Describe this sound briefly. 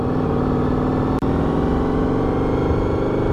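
Honda VFR750 (RC36) motorcycle's V4 engine running under way, its pitch rising slowly as the bike gathers speed.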